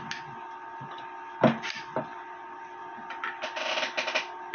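Small metal clicks and knocks of a watchmaker's lathe tailstock being handled and set on the lathe bed. The loudest knock comes about one and a half seconds in, with a short scraping rattle near four seconds. A faint steady hum runs underneath.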